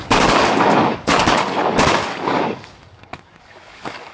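Volley of shotgun blasts from several duck hunters firing together, about five shots packed into the first two seconds, each followed by a short fading echo.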